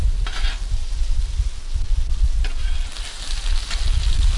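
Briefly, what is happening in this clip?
Steak patties, sliced peppers and onions sizzling on a hot Blackstone flat-top griddle, with a metal spatula scraping and clacking on the steel plate a few times as the vegetables are pushed and turned.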